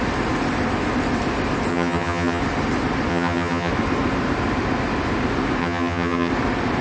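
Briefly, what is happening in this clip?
Electric arc welding on a steel pipe flange.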